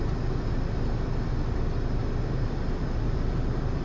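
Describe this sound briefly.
Steady low hum of a 2023 Chevrolet Colorado ZR2's 2.7-litre turbo four-cylinder idling in park, heard from inside the cabin.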